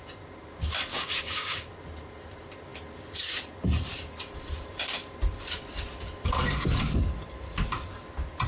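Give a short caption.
Silkscreen printing tools and equipment being handled: irregular knocks, clicks and short scrapes, about a dozen in all.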